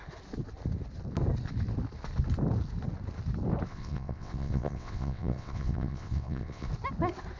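A pony's hoofbeats on soft, wet grass, a run of dull thudding footfalls.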